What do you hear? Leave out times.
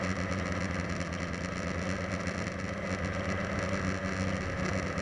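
Blade 350 QX3 quadcopter's four electric motors and propellers running steadily in flight, a loud, even buzzing hum, heard close up from the camera carried on the drone.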